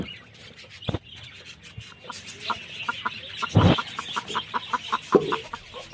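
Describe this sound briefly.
Caged birds chirping in high repeated calls.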